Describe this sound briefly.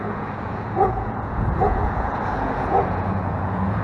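A dog barking.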